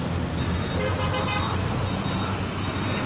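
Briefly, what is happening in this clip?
A tub crowded with live fish thrashing in shallow water: a steady wet splashing and churning, with a low hum underneath.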